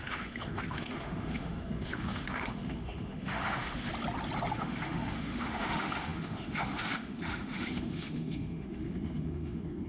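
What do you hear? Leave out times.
Water splashing and sloshing in irregular bursts as live eels and fish move in a plastic basket of water, over a steady low rumble.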